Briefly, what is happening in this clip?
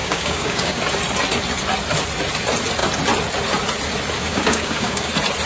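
Golf-ball-sized hailstones pelting parked cars and the street in a heavy hailstorm: a dense, steady clatter of countless hard impacts over a rushing downpour.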